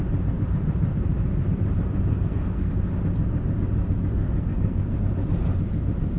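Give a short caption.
Running noise inside a JR West 223 series electric train's motor car (KuMoHa), set W17: a steady deep rumble of wheels on rail at speed. The set is reported to make an abnormal wheel-flat noise.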